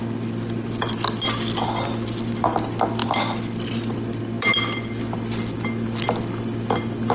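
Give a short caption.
Wooden chopsticks and a fork tossing a herring salad in a glass bowl, clinking and tapping against the glass at irregular intervals.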